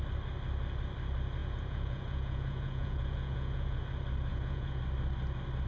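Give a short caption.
Boat engine running steadily at low revs, a constant low rumble.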